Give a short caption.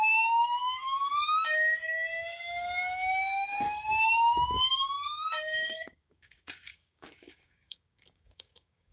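Gentex GXS fire alarm speaker sounding a slow-whoop evacuation tone.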